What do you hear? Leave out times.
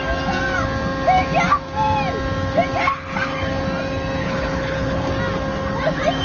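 Outdoor fairground ambience: a steady machine hum holding one pitch, with indistinct voices calling and chattering in the background.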